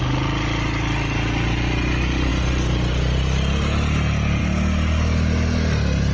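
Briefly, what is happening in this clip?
ATV (quad bike) engine running steadily at low riding speed.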